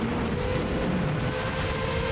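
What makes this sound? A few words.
drone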